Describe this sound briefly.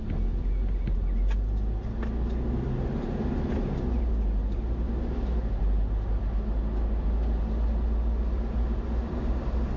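A car driving along a paved road: a steady low rumble of engine and tyres, with an engine hum that shifts slightly in pitch now and then.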